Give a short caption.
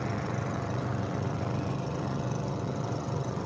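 Briggs & Stratton engine on a walk-behind push mower running steadily at speed.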